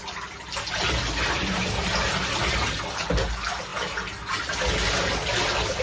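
Bathwater being scooped with a plastic jug and poured over a dog standing in a bathtub, an uneven sloshing and splashing, with one sharper thump about three seconds in.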